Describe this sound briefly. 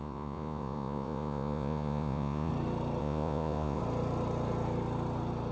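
Pressure-washing truck skid's engine and pump running steadily.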